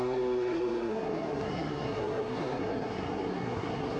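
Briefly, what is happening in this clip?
Ferrari 312T's flat-twelve racing engine heard from on board at speed, repeatedly revving up and dropping sharply in pitch at each gear change.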